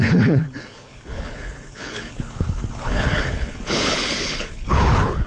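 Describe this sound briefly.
A mountain biker breathing hard.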